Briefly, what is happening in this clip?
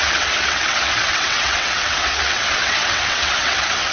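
Large ornamental fountain's many water jets splashing steadily into its basin, an even, constant rush of water.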